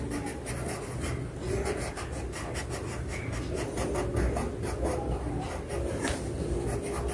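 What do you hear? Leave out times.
Colour pencil scratching on paper in many short, quick strokes as a drawing is shaded in; faint.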